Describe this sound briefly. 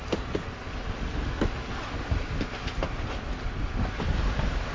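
Rumble and wind buffeting on the microphone aboard a wooden outrigger fishing boat, with scattered knocks and clatter from gear handled on deck.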